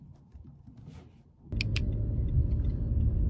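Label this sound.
keyboard, car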